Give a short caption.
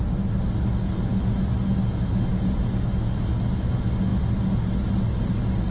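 Airbus A400M's four turboprop engines and propellers droning steadily, heard inside the cockpit on final approach, with a constant low multi-tone hum over a noisy rush.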